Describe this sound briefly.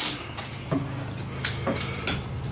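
Plastic spreader scraping and tapping as epoxy fairing compound is scooped off a mixing board and skimmed over the hull.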